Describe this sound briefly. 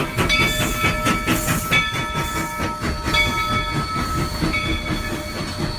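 Steam locomotive passing at close range, its exhaust chuffing in a rapid, even beat over the hiss of steam.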